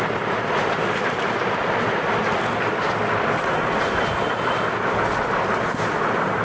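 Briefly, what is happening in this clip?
Loud, steady rushing noise with no clear pitch or rhythm.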